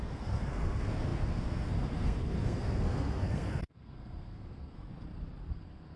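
Wind buffeting the microphone over the rush of sea surf, with a heavy low rumble. About three and a half seconds in it cuts off suddenly and drops to a quieter rush of wind and surf.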